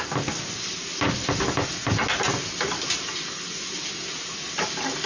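A dog tugging with its mouth at a cloth tied to a wooden cabinet door handle: irregular soft clicks, rattles and rustles, busiest in the first half and sparser after.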